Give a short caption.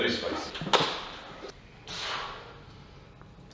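A weightlifter's grunts and forceful breaths while push-pressing a loaded barbell overhead. A few sharp clanks come from the bar and bumper plates.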